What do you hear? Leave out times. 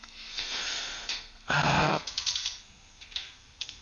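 Computer keyboard keys clicking in scattered keystrokes.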